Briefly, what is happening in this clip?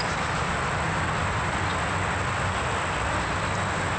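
Steady high-pitched insect trill, like crickets, over a low steady rumble of outdoor background noise.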